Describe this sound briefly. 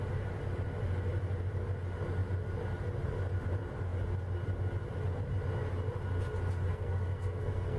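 Amtrak Illinois Zephyr passenger train running at speed, heard from inside the rear car: a steady low rumble with a faint hum over it.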